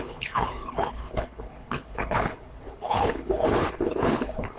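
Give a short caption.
Close-up biting and crunching into a frost-covered frozen ice snack, with chewing between bites.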